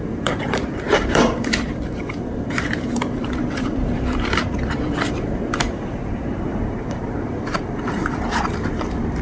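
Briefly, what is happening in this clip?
Paperboard meal carton being opened by hand.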